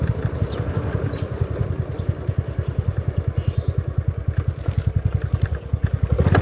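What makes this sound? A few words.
vehicle engine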